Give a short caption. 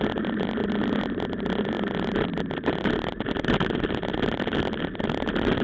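Riding noise of a mountain bike with a camera on board: a steady hum from knobby tyres rolling on asphalt, with light ticking.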